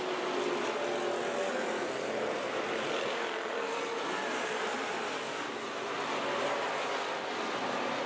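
Dirt-track hobby-class stock car engines running on the oval, a steady loud drone.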